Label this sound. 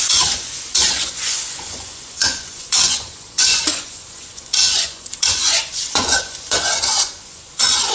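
spatula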